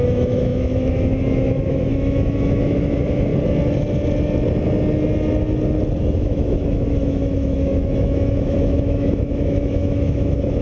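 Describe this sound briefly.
Heavy wind buffeting on the camera microphone of a riding motorcycle, over the Suzuki Bandit's inline-four engine humming along.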